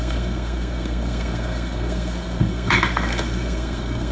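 A short metallic clatter of clicks about three seconds in: a deadbolt latch knocking in a wooden door's edge bore as it is pushed into place. A steady low hum runs underneath.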